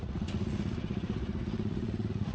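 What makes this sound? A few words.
motorcycle traffic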